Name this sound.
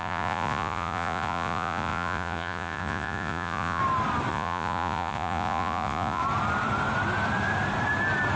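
police siren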